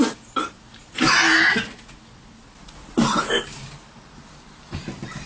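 A man gagging and coughing in disgust in a few separate short heaves, the longest about a second in and a sharp one about three seconds in.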